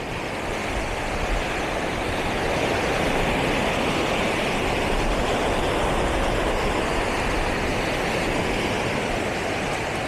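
Small waves washing up on a sandy beach: a steady rush of surf that swells a little in the middle and eases again.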